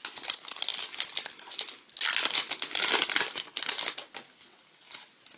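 Foil wrapper of a Topps Archives baseball card pack crinkling and tearing as it is ripped open by hand. The two loudest tears come about two and three seconds in, followed by softer rustling.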